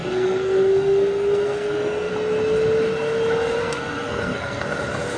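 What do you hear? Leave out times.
Keikyu New 1000 series electric train running.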